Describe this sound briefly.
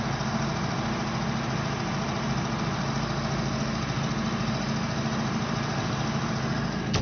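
John Deere 8850 tractor's V8 diesel engine running steadily under ploughing load, heard from inside the cab as a loud drone with hiss.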